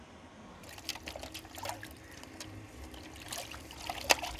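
Water sloshing and splashing in a metal bowl as a hand swirls snakehead fish in salted wash water to rinse off their slime. There is a sharper splash about four seconds in.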